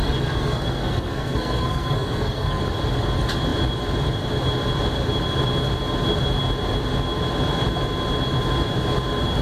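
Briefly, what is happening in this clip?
Turboprop airliner taxiing, heard from inside the cabin: the engines run with a steady low rumble and a constant high whine.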